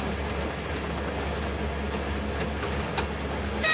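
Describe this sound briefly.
Miniature railway locomotive running, heard from the cab as a steady low rumble.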